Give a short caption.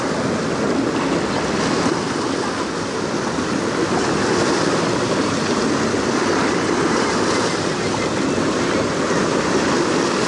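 Wind buffeting the microphone over choppy river water, a steady rushing wash of wind and waves.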